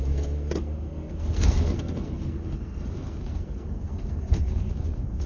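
An RV's engine and road rumble heard from inside the cab as it drives off, with a few short clicks and rattles.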